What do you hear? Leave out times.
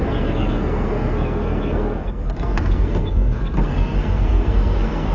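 The 6.2-litre V8 of a 2008 Mercedes-Benz E63 AMG idling with a steady low hum, while the electric power sunroof motor runs as the glass panel moves.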